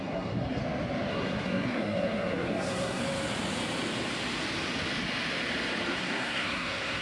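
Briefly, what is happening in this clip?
SJ InterCity passenger train passing over a level crossing, its wheels running on the rails.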